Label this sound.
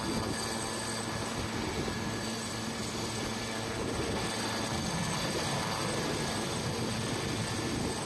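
helicopter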